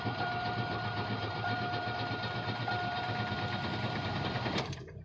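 Chevrolet Cavalier's starter cranking the engine in a fast, even rhythm for about five seconds without it catching, then stopping, with a steady high tone beneath it. The engine is flooded with fuel, which the owner puts down to leaky injector seals.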